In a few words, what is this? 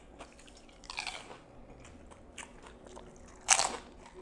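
food crunching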